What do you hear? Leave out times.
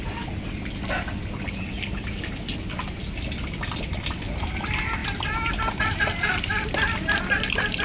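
Steady water noise, with an animal's call.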